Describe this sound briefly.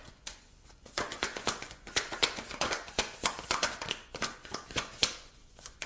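A deck of tarot cards shuffled by hand.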